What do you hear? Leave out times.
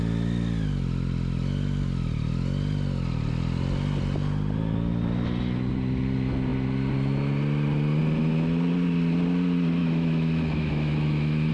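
Yamaha MT-09's three-cylinder engine running at low speed off road.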